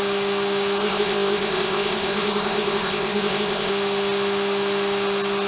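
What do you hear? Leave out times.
Haas CNC mill spindle running steadily while a small end mill cuts an adaptive toolpath in a pocket of a hardened steel knife blade: a constant hum with two steady tones and a hiss above them.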